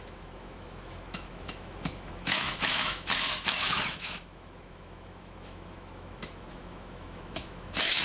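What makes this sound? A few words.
ratchet wrench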